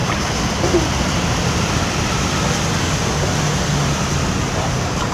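Steady outdoor rushing background noise, with a faint low hum rising a little past the middle.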